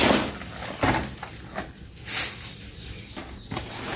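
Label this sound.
bubble wrap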